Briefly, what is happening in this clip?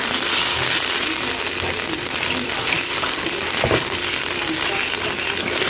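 Curry paste and grated cucumber sizzling in hot oil as a spatula stirs and scrapes the pan.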